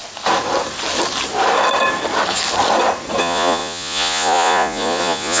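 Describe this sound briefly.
Hands kneading a mass of grated and riced potatoes in a glass bowl: faint, irregular squishing and rustling.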